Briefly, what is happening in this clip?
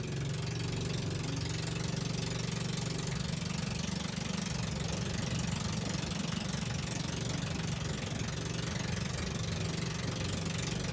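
A bangka outrigger boat's engine running steadily under way, a loud low drone that holds an even level throughout.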